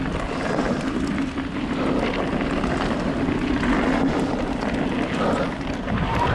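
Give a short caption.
Yeti 160e electric mountain bike being ridden along a dirt forest trail: a steady rush of tyre and air noise with scattered clicks and rattles from the bike over bumps.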